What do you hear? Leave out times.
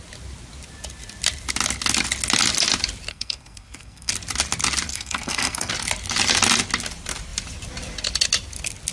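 Utility-knife blade cutting and scraping through a bar of dry soap: irregular crisp crunches and scrapes as small cubes and slivers break off, with a few sharper, louder cracks among them.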